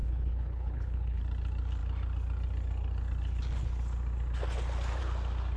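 A steady low hum under a cast net being thrown. The net's weighted edge hits the water about four and a half seconds in with a short splashing hiss.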